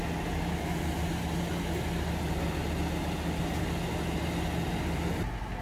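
Vintage lorry engine running steadily at idle, with a low even hum and a deeper engine note beneath. The sound changes abruptly about five and a half seconds in and becomes thinner and quieter.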